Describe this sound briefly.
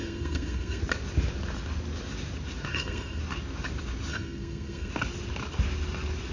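2019 Topps Allen & Ginter baseball cards being handled and flipped through by hand: faint rustling and scattered small clicks of card stock, with a few sharper clicks. A low steady hum runs underneath.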